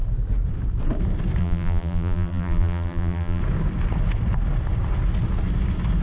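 Wind buffeting the microphone of a gravel bike being ridden along a dirt trail, over a rumble of tyre noise. Scattered short clicks and rattles come through.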